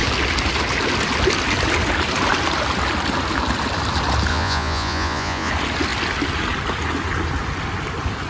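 Pumped irrigation water gushing out of the outlet into a concrete channel and rushing along it, a steady splashing flow.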